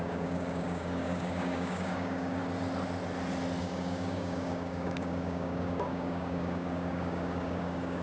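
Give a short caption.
Tunnel construction-site machinery running with a steady, even hum.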